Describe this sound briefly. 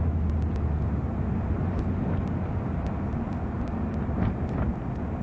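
Steady low rumble of a car driving along a city street, engine and tyre noise with passing traffic, heard from inside the moving car.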